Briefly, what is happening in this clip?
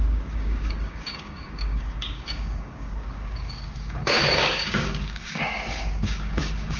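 Metal tools and parts being handled on a bare engine block.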